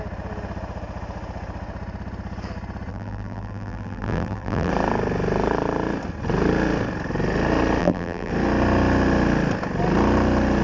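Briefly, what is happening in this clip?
Four-wheeler (ATV) engine idling with a rapid, steady putter.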